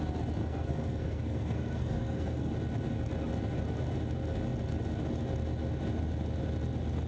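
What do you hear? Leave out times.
Cabin noise of a Boeing 737-800 climbing after takeoff: its CFM56-7B turbofan engines' steady drone with a deep rumble and a faint steady hum, as heard inside the cabin.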